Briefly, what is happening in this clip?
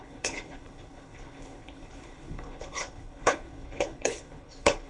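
Metal spatula scraping and clacking against a metal kadai as vegetables are stirred, in irregular strokes.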